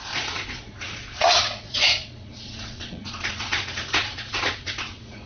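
Light knocks and taps of terracotta flower pots being handled as a treat is hidden, with two louder knocks about a second and a half and one and a half seconds in, the first ringing briefly, then a few fainter ticks.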